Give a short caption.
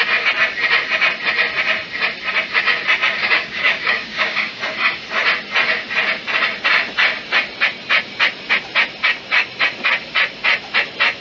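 Sound decoder of a Bachmann DCC-sound Double Fairlie model locomotive, heard through the model's small speaker.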